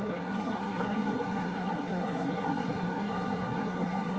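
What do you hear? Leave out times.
Cabin noise inside a Bombardier CRJ-200 rolling on the ground after touchdown. Its two rear-mounted General Electric CF34 turbofans give a steady hum and whine of several held tones over an even rush of air.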